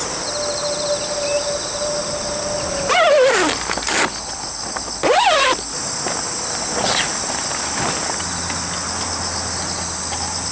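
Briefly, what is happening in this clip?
Insects chirring steadily outdoors in several unbroken high-pitched bands.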